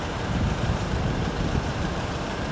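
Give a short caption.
Small flatbed truck with a trailer hitched behind it.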